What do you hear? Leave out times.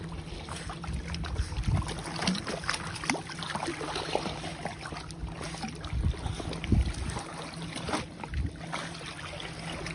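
Water lapping and splashing as a dachshund swims, over a steady low hum.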